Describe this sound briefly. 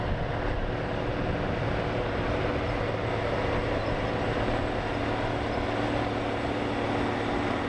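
Steiger Cougar ST280 four-wheel-drive tractor's six-cylinder diesel engine running steadily under load as it pulls a John Deere 726 mulch finisher through the soil, with a constant low drone.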